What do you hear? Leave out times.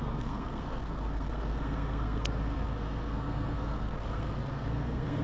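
Mercedes-Benz Citaro G C2 articulated bus's engine idling steadily while the bus stands still.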